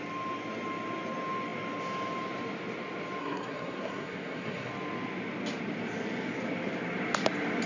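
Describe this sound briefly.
Automatic car wash machinery running: rotating cloth brushes and water spray give a steady rushing churn.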